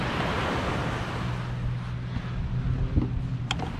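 Steady low engine drone with wind on the microphone, and a couple of sharp clicks near the end.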